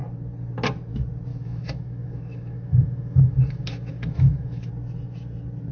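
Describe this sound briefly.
Bambu Lab H2D 0.6 mm hotend being pushed into the toolhead by hand: scattered sharp plastic-and-metal clicks and a few dull knocks as it is seated and latched, over a steady low hum.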